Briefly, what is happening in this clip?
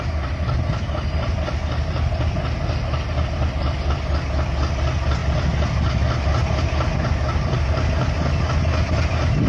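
WDM-3A diesel-electric locomotive's ALCO V16 engine rumbling at low speed as it draws a long freight train in, growing steadily louder as it nears.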